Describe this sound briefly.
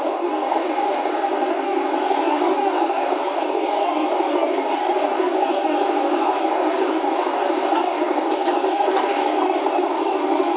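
A motor running steadily: a continuous even drone with a light rattle, holding the same pitch throughout.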